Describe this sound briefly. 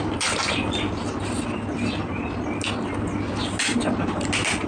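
Close-up eating sounds from a meal of fried river snails and rice: scattered sharp clicks and wet smacks.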